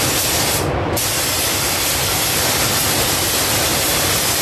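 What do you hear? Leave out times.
Gravity-feed paint spray gun hissing as it sprays a car bumper.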